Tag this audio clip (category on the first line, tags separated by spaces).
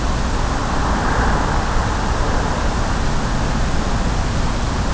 Soundscapes > Nature
alice-holt-forest nature weather-data data-to-sound soundscape modified-soundscape raspberry-pi natural-soundscape artistic-intervention field-recording phenological-recording sound-installation Dendrophone